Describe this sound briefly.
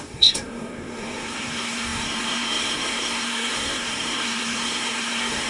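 Over-the-range microwave.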